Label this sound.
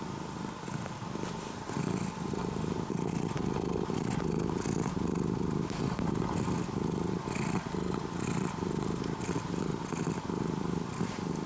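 cat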